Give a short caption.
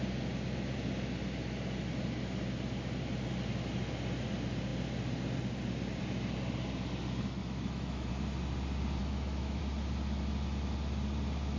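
Cessna 150's four-cylinder Continental O-200 engine and propeller droning steadily in flight, heard from inside the cabin. The deep hum grows and eases a few times.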